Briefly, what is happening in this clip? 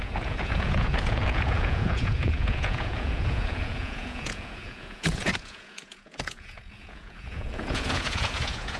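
Mountain bike riding a dirt singletrack: tyres crunching over dirt and stones and the bike rattling, with wind rushing over the mic.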